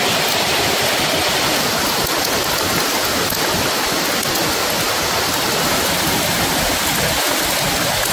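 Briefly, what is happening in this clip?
Spicy chicken-thigh braise bubbling and simmering steadily in a wok over a wood fire. A few sharp crackles come from the fire.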